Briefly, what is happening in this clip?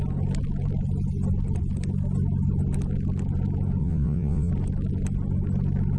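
Cabin of a SOR CN12 intercity bus cruising at steady speed: a constant engine drone with tyre and road noise, and a few faint clicks and rattles.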